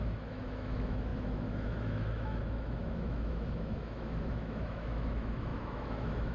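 Car driving at a steady pace: a low engine hum with road and tyre rumble, heard from inside the car.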